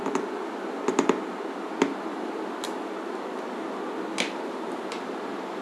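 Sparse light clicks and taps of hands working a carved carrot piece onto a toothpick in a carved chayote, over a faint steady hum; a quick run of three clicks comes about a second in.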